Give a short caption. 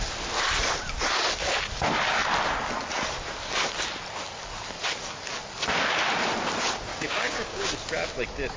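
Footsteps on gravel and scattered clicks and knocks of rifles and gear being handled as shooters take their positions, with indistinct voices in the background.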